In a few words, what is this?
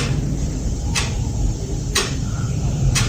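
clock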